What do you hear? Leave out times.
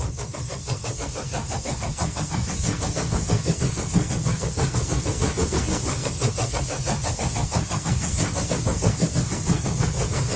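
Steam locomotive running.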